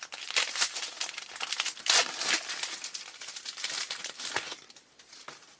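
Foil wrapper of a 2012 Bowman Jumbo baseball card pack being torn open and crinkled: a dense run of crackles, loudest about two seconds in, thinning out about four and a half seconds in.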